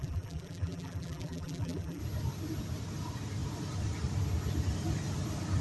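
BNSF diesel locomotive leading a loaded coal train on approach, its low rumble growing steadily louder as it nears.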